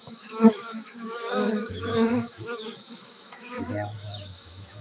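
Honeybees buzzing around the entrance of their nest, the buzz swelling and fading as single bees fly close past. There is a brief sharp bump about half a second in.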